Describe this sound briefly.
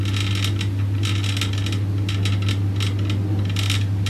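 Deep-well pump humming steadily as pressure builds against a closed outlet, with irregular light clicks and rattles.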